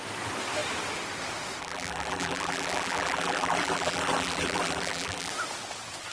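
Sea surf on a sandy beach: a steady wash of waves that swells to its loudest about halfway through as a wave breaks on the shore, then falls away as the water runs back.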